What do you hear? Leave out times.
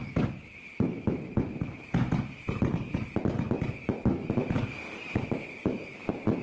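Ground firework fountains going off.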